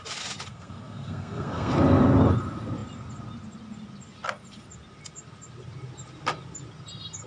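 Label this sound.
vehicle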